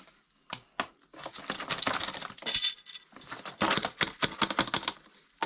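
Plastic clicks, knocks and clattering from handling a Bissell PowerForce upright vacuum and a vertical blind wand worked at its clogged hose port, with a short scraping rasp about two and a half seconds in.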